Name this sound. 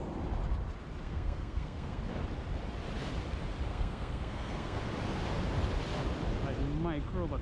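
ocean surf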